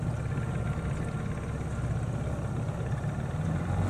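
Outboard motor on a small jon boat running steadily at low speed, an even engine hum.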